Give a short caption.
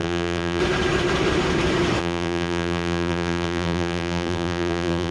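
Fowler steam road roller driving past at close range, its engine and gearing clanking over a steady mechanical hum.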